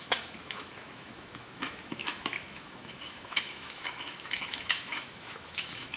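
Chewing a toasted wheat-bread sub sandwich close to the mouth: irregular, super crunchy crackles of the toasted crust with small mouth clicks.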